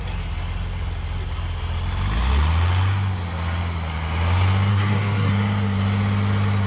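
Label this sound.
truck engine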